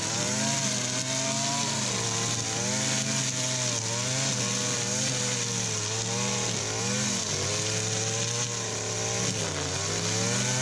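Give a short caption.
Gas-powered string trimmer running at high throttle, its engine pitch rising and falling as the line cuts through thick grass and weeds.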